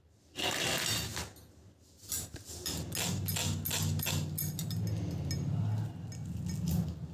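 Crispy fried semolina-and-potato snacks slide off one steel plate onto another with a brief clatter about half a second in. This is followed by a quick run of sharp clinks and taps as a steel knife taps the crisp crust. A low steady hum sits underneath in the second half.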